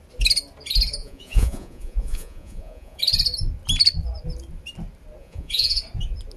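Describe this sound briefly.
Canary chirping.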